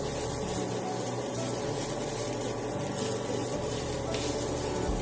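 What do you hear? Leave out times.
Kimchi fried rice sizzling steadily in a nonstick frying pan, with soft irregular scrapes as a spatula stirs and presses it.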